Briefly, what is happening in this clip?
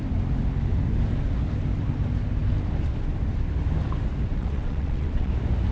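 Wind rumbling on the microphone over the drone of traffic on a seaside road.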